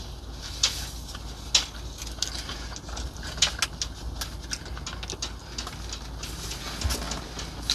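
Close-up eating sounds: a mouthful of food being chewed, with many small wet mouth clicks and an occasional fork tap on the plate, over a steady low hum.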